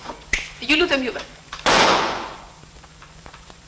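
A single loud, sharp crack about two seconds in, dying away over about a second.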